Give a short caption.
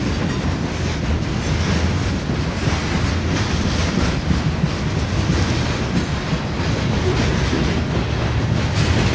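Freight cars rolling past with wheel clicks and steady rail noise.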